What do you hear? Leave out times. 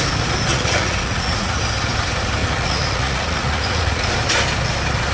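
Engine running steadily at idle.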